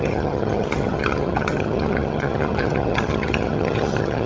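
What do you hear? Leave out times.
Italian greyhound crunching dry kibble from a stainless steel bowl.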